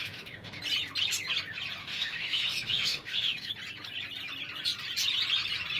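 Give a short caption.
A flock of budgerigars chattering and chirping continuously, many birds calling over one another.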